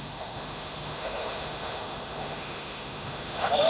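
Steady faint chirring of crickets in woodland. Near the end comes one sharp, loud knock, and then a voice.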